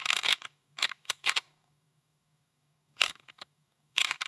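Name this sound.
rattle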